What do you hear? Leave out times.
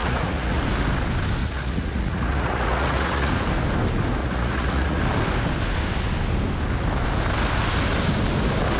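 Wind buffeting a GoPro action camera's microphone as a skier speeds up on a groomed piste, with skis hissing and scraping over the snow.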